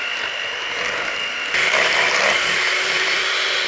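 Electric hand mixer running, its twin beaters whisking thick cake batter in a stainless steel bowl: a steady motor whine that grows louder and rougher for about a second midway, its pitch shifting, then runs on steadily.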